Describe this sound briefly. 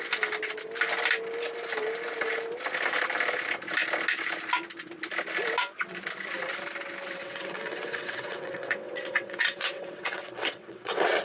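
Irregular metallic clicks and knocks of hand tools working bolts and nuts on a Beetle engine being bolted back to its gearbox.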